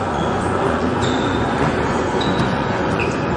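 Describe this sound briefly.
Basketball sneakers squeaking on an indoor court floor while a basketball is dribbled.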